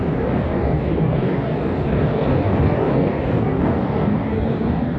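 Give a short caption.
A steady, even rumble of noise, like a moving vehicle.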